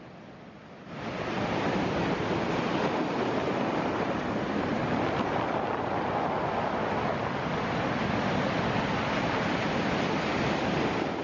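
Ocean surf breaking and washing up a pebble shore: a steady rushing of water that jumps much louder about half a second in and stays loud.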